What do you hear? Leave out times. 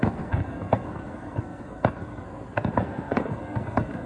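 Fireworks display.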